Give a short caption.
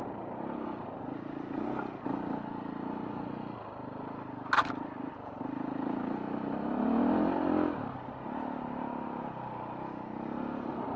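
Off-road motorcycle engine ridden hard over rough ground, revving up and easing off again and again. Five sharp clacks cut through it.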